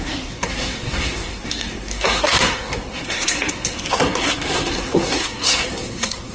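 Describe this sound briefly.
A window roller blind being raised, its mechanism clicking and rattling in uneven bursts.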